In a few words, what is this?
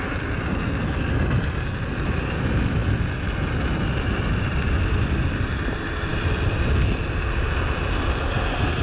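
wind noise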